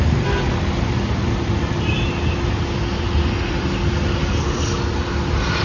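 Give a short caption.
Steady rumble of road traffic as cars pass close by, with a faint steady hum underneath.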